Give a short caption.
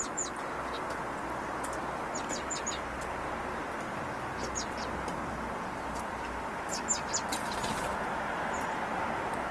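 Garden birds chirping.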